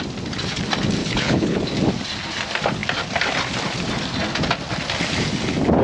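Wind buffeting the microphone, with irregular metallic knocks and scrapes of a steel bar prising an old rusted steel angle-iron lintel out of brickwork.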